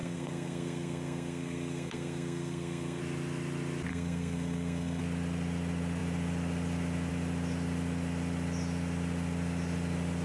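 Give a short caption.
A machine running with a steady low hum.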